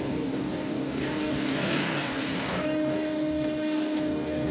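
Excavator-mounted FAE UML/HY-125VT fixed-tooth forestry mulcher running at speed, its rotor chewing into brush and soil. There is a steady droning hum with a rougher grinding swell about two seconds in.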